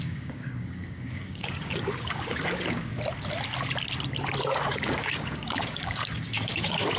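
Kayak paddle strokes in calm water: small splashes and drips running off the blade, irregular and growing louder and more frequent after the first couple of seconds.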